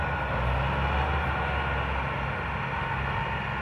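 Tractor diesel engine running steadily under heavy load, labouring to pull a trolley heaped with sugarcane.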